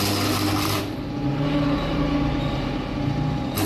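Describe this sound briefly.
Stick arc welding on a cracked motorcycle frame.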